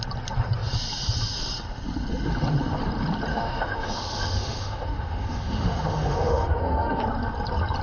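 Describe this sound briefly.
Scuba diver breathing through a regulator underwater.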